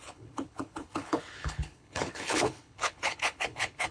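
Cardstock and small crafting tools handled on a tabletop: irregular soft rustles and light taps, loudest a little after two seconds in.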